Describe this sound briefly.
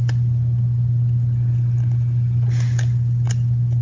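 Steady low electrical-sounding hum, with faint scratching and small clicks now and then as a small screwdriver turns the battery-cover screws in a Furby's plastic base.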